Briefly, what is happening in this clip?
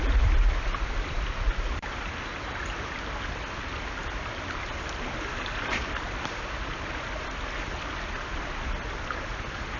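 Steady, quiet rush of the Pere Marquette River's current flowing past the bank and logs.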